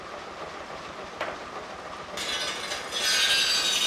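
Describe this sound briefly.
Steam-driven circular edger saw ripping the bark edges off boards.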